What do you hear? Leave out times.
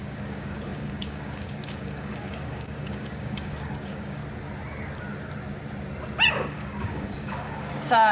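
Three-week-old Boston Terrier puppy crying.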